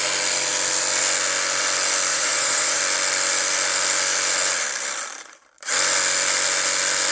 Sound effects > Objects / House appliances
TOOLPowr-Samsung Galaxy Smartphone, CU Hackzall, Start, Run, Stop, X3 Nicholas Judy TDC
A hackzall starting, running and stopping three times.
hackzall, Phone-recording, run, start, stop